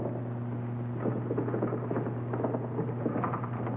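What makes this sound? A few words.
knocks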